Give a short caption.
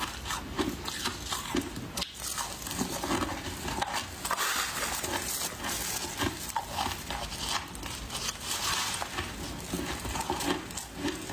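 Close-miked crunching of freezer frost as it is squeezed in gloved hands, bitten and chewed: a dense, continuous crackle.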